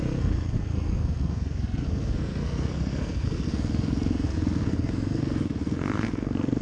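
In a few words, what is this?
dirt bike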